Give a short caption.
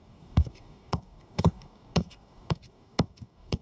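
Dawson Raider 5 fixed-blade knife repeatedly driven point-first into a clay brick.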